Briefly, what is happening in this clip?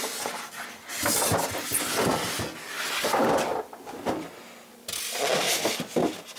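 Foam packing and cardboard being handled as a computer is unboxed.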